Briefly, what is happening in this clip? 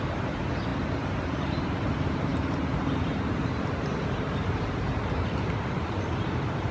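Steady rush of flowing river water.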